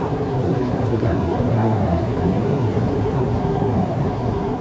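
Airliner coming in to land: a steady low engine drone.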